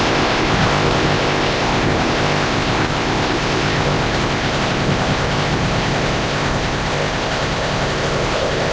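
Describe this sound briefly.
Radio-controlled model biplane in flight heard from its onboard camera.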